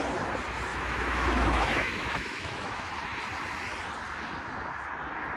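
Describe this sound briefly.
Road traffic.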